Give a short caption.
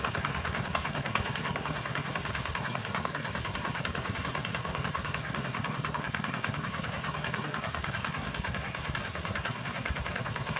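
Two-wheel walking tractor's single-cylinder diesel engine running steadily with an even, rapid beat as it ploughs through a wet rice paddy.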